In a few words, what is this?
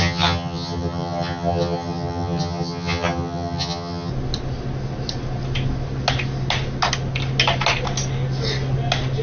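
computer keyboard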